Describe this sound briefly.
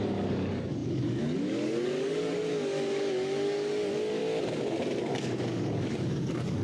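Rock bouncer race buggy engines revving hard, the pitch swinging up and down again and again.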